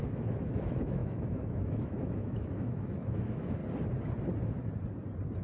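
Steady low rumble of wind buffeting the microphone, with the hum of the fishing boat's engine underneath.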